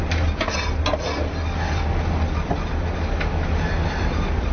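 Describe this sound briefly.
Chinese cleaver chopping barbecued pork (char siu) on a wooden end-grain chopping block.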